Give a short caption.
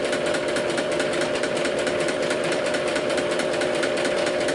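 Household electric sewing machine running steadily at speed, zigzag-stitching the folded edge of thin fabric: a rapid, even clatter of needle strokes over a motor hum.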